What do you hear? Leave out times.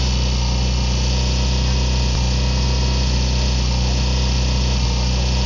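Portable fire pump's engine idling steadily.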